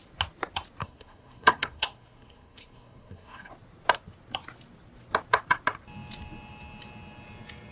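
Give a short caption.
A silicone spatula clicks and scrapes against a stainless steel bowl while rice is mixed with seasoning.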